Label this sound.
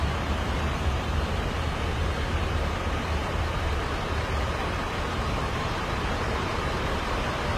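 vehicle engine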